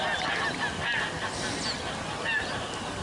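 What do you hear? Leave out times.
Waterfowl calling, many short calls overlapping one another throughout, fairly faint.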